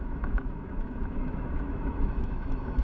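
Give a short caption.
Steady wind and road rumble from a bicycle riding at speed, picked up by a camera mounted on the handlebars, with scattered sharp clicks and knocks as the bike and mount jolt over the road surface.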